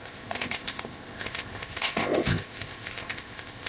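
Kitchen clatter as cookware is handled: a scatter of short clicks and knocks, with a louder cluster and a dull knock about two and a half seconds in.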